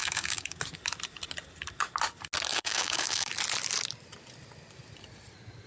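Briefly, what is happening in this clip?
Clear plastic wrapping being torn and crinkled by hand as a plastic capsule toy is unwrapped, in two long spells of rustling with a short pause between. A few sharp clicks stand out, from the hard plastic capsule being handled and opened.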